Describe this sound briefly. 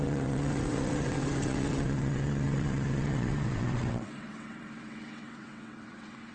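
1968 Dodge Dart GTS's 340 V8 cruising with a steady drone heard inside the cabin. After a cut, the same car is heard accelerating hard, its pitch rising and breaking several times as the automatic shifts up firmly.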